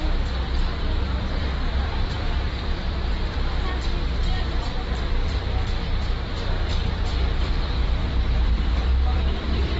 In the square outside the station